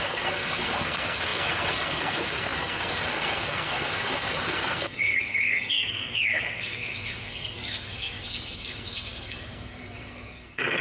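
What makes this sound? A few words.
running water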